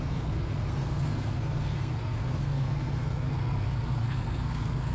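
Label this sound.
dump truck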